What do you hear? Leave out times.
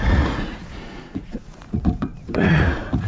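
A man breathing hard in three heavy gusts, from the strain of fighting a large striped bass.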